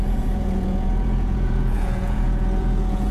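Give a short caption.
Diesel engine of a Trackless MT5 tractor running steadily, heard from inside its cab as the machine is driven slowly.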